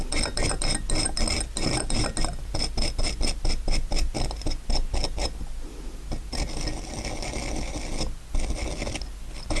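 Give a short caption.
Rapid, fairly even ticking of a mechanical watch movement, the Orient 46D40 automatic, heard close up, with small metallic clicks from tools handling the watch.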